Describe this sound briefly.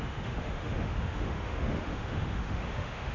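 Wind buffeting the microphone over the steady wash of surf against a rocky shore.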